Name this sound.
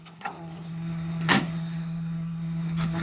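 tow truck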